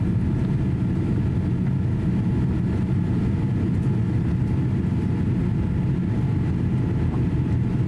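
Steady cabin drone inside a Boeing 787-8 climbing after takeoff: engine and airflow noise, heaviest in the low range, with a few faint steady tones above it.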